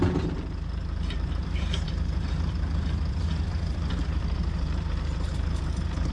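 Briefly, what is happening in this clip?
A steady, even engine hum runs throughout.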